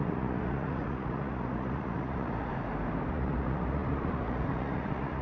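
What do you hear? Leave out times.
Steady low rumble of a distant Class 60 diesel-electric locomotive approaching along the line, not yet close enough to grow louder.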